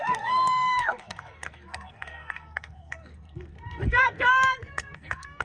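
Spectators at a youth soccer game cheering: high-pitched drawn-out shouts at the start and again about four seconds in, with scattered claps near the end.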